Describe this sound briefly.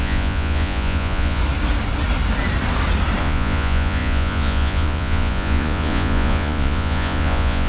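Train rolling past at close range: a steady, loud rumble of wheels on rail with rhythmic clatter over the joints.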